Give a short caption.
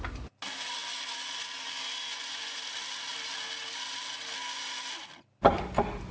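Crackling and rustling of the paper wrapping a sandwich as it is handled.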